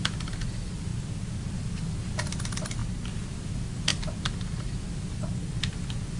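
Computer keyboard keystrokes: scattered single key clicks, with a quick run of several keys about two and a half seconds in. A steady low hum sits underneath.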